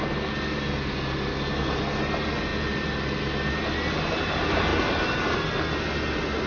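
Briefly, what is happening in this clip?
Jeep Wrangler JK engine working under load as it crawls up a rocky ledge, its revs rising and falling.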